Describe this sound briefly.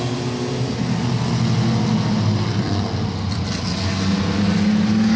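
A field of mini truck race trucks running laps of a short oval.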